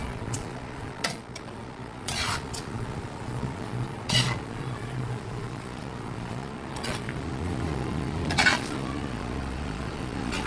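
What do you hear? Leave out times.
Metal spatula stir-frying sotanghon noodles and cabbage in a wide metal pan: the noodles are scraped and tossed.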